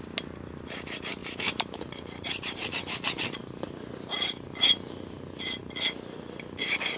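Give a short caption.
Flat hand file on a small metal part, in short bursts of quick back-and-forth strokes with brief pauses between them.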